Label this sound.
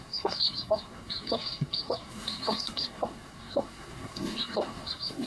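chicken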